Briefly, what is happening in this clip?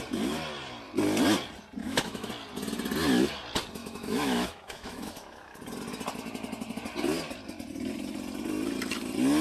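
Enduro dirt bike engine revving up and dropping back again and again in short bursts as it is ridden, with clattering knocks from the bike over rough ground.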